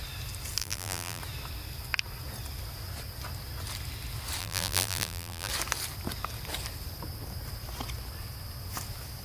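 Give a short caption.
Forest ambience: a steady high-pitched insect drone.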